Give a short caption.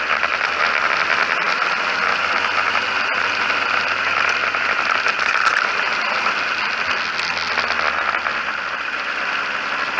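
Honda CBR1000RR's inline-four engine running quietly at low revs as the bike rolls at slow speed.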